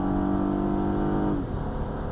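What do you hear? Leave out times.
Car accelerating at highway speed, heard from inside the cabin.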